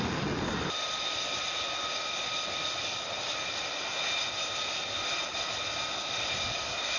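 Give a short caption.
Fighter jet engines on a carrier flight deck, loud throughout.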